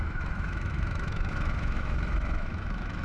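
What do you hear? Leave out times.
A go-kart's small petrol engine running under way, heard from on board the kart.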